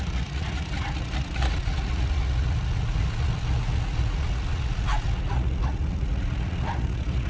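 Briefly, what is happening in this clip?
John Deere farm tractor's diesel engine running steadily, coupled by its PTO to a dynamometer.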